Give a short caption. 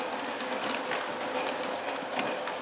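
Lionel O gauge model train running on its track: a steady whine with many irregular clicks of the wheels over the rail joints, heard from a car riding on the train.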